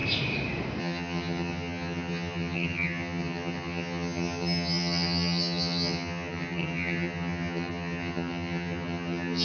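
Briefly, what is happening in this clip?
Birds chirping.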